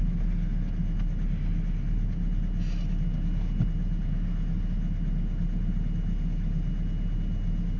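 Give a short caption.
Mercedes-Benz E320 CDI diesel engine being turned over by its starter in −26 °C cold: a steady, heavy cranking rumble that goes on for nearly half a minute without the engine catching, a failed cold start.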